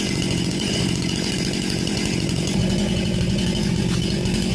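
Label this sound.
chainsaw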